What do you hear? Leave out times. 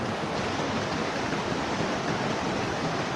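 Rushing water, steady and unbroken.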